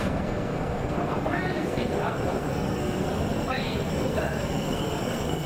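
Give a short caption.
Cabin noise of a KAMAZ-6282 electric bus under way: a steady rush of road and tyre noise with the faint whine of its electric drive.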